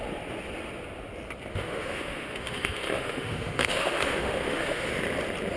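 Hockey skate blades scraping and carving on rink ice, heard close up with rushing air on a skater-mounted camera, and a single sharp click about three and a half seconds in.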